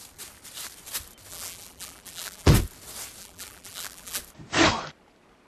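A fast run of crunching and scuffing on dry leaf litter, broken by heavy hit sounds of a fight, loudest about two and a half seconds in and again near five seconds. The sound then cuts out briefly before a short falling-pitched sound right at the end.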